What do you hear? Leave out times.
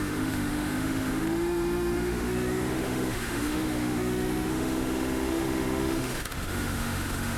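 Small horizontal single-cylinder four-stroke engine of a Honda CT70-clone mini bike running under way.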